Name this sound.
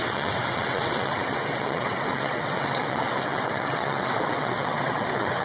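flowing water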